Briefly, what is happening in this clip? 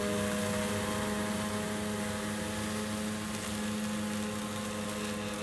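Hoover Enigma bagged upright vacuum cleaner running at a steady pitch while it is pushed forward and back over dirt on short-pile carpet.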